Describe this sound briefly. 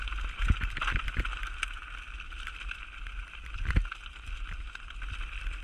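Mountain bike descending a rough, rocky trail: steady wind rumble on the action camera's microphone with the bike rattling and its tyres running over rough ground.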